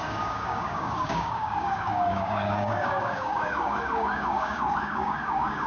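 Emergency vehicle siren passing in the street: a held tone slides down in pitch, then a fast wail rises and falls about two to three times a second. A single sharp click sounds about a second in.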